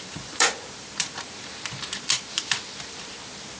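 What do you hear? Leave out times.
Scattered small clicks, taps and light scrapes of hands handling a laptop battery and its connector inside the open chassis.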